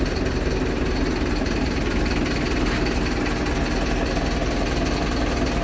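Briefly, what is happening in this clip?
Volvo FH 460 tractor unit's 13-litre straight-six diesel idling steadily, with a couple of faint clicks.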